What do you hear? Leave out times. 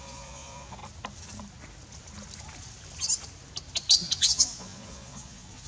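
Animal calls: a faint, drawn-out layered call early on.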